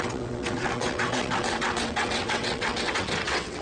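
Scissors cutting through a sheet of printer paper: a quick, steady run of short snips.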